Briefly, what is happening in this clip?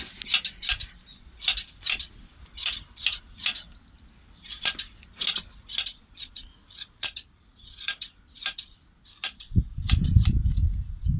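Scissors snipping through a sheep's fleece during hand shearing: crisp blade clicks in quick runs of two to four, with short pauses between runs.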